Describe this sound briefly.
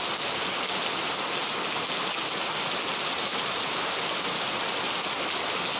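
Rain falling on a car's roof and windshield, heard from inside the cabin: a steady hiss with scattered ticks of single drops.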